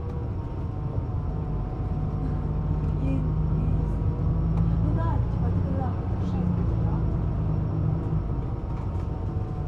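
City bus engine and running noise heard from inside the passenger cabin: a steady low drone that grows louder through the middle, with faint voices of other passengers.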